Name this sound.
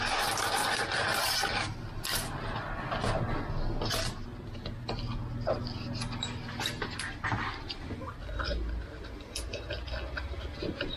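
bay leaves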